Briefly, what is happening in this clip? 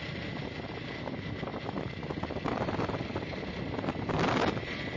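Wind buffeting the microphone on a moving vehicle, over a steady rumble of engine and road noise.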